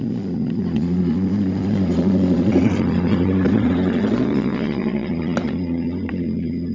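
A motor vehicle engine running at a steady speed, growing louder toward the middle and then easing off, with a few light ticks over it.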